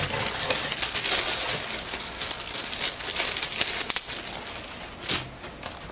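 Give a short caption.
Clear plastic packaging bag crinkling and rustling as it is handled, with many sharp crackles.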